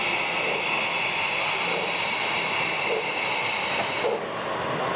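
Gauge 1 model steam locomotive hissing steam from its cylinders, a steady high hiss that cuts off about four seconds in, with soft low chuffs roughly once a second under it.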